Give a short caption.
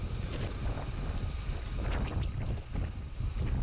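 Wind buffeting the camera microphone with a heavy low rumble, over the road noise of a Lacroix DSS50+ electric skateboard's wheels rolling on pavement. A few sharp clicks come through.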